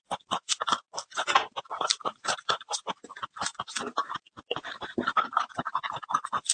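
Dry, papery garlic skins crackling and rustling as whole bulbs are handled and peeled by hand: a rapid, irregular run of crisp crackles.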